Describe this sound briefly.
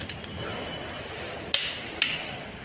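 Socket tools on the crankshaft main-bearing cap bolts of a Mahindra XUV500 engine block as the bolts are tightened. About six sharp metallic clicks come at irregular intervals, each with a short ring.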